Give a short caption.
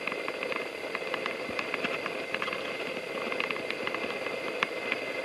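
Hitachi Class 803 electric train running slowly along the track.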